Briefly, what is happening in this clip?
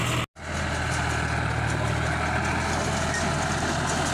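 John Deere 5103S tractor's three-cylinder diesel running steadily under load as it pulls a round baler, with the baler's pickup and chamber clattering as they take in rice straw.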